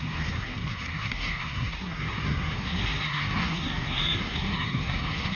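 Wind rumbling on an action camera's microphone over a steady rush and splash of choppy water as a kitesurfer is pulled through it.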